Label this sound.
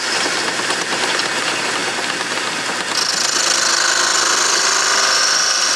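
wood lathe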